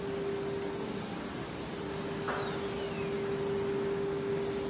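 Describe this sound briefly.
CNC router's air-cooled spindle running with a steady tone while it routes a profile into an MDF cabinet door panel, over a steady rushing noise of cutting and dust extraction.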